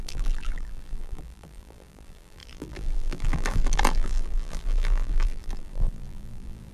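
Water splashing and sloshing against a kayak's side, with scattered clicks and knocks of handling, as a northern pike is let go back into the water. A low wind rumble runs underneath, and a steady low hum starts about six seconds in.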